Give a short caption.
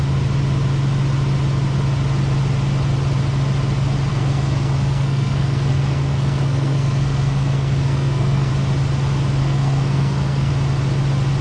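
Helicopter in flight: the steady, loud drone of rotor and engine, with a strong unchanging low hum.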